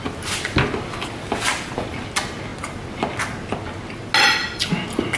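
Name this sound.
fork on plate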